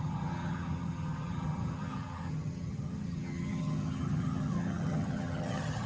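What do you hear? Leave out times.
ATV engines run hard through mud, revving up and easing off again and again.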